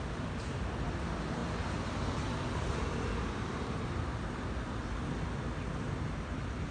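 Airbus A320-200 airliner's CFM56 turbofan engines, a steady broad rumble from high overhead that swells slightly about halfway through.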